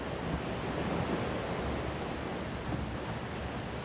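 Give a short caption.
Small waves breaking and washing up a sandy beach: a steady hiss of surf that rises and falls as each wave comes in.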